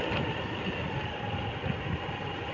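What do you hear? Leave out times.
Small motor scooter's engine running steadily while riding, with a gusty rumble of wind on the microphone.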